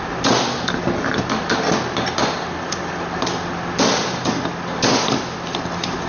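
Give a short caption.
Hammer-like metal knocks and clinks at irregular intervals, about seven sharper strikes among lighter clicks, as a rocker shaft is worked out of a motorcycle cylinder head.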